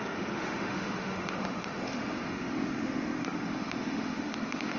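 2003 Dodge Durango engine idling with a steady low hum, with a few light sharp clicks from the door being handled.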